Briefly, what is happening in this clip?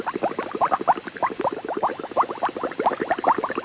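Liquid bubbling in laboratory glassware.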